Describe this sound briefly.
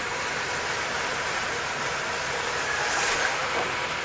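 Band sawmill with 42-inch saw wheels running and cutting a large hardwood log.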